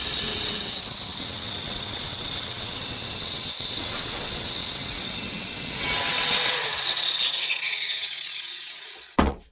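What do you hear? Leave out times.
Angle grinder switched on, spinning up and grinding the rusty steel of a cleaver blade with a steady high whine.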